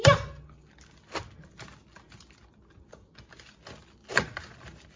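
A thump about a quarter second in, then scattered crisp cracks and crackles of outer leaves being snapped and peeled off a head of green cabbage on a cutting board.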